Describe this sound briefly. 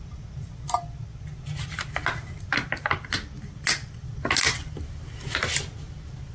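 Scattered light clicks, ticks and short scratches of hands working small rose gold metallic vinyl leopard spots: picking them off their backing sheet with a thin pointed tool and pressing them onto a glittered tumbler with a small plastic scraper.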